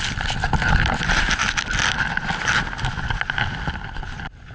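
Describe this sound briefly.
Skis running fast through deep powder snow, with wind buffeting the microphone. The sound rises and falls unevenly.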